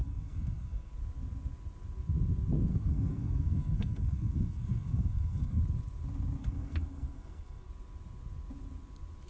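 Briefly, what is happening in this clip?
Gloved hands handling and wiping greasy winch parts on a plastic-covered work surface: rubbing and rustling with the odd sharp click of metal parts.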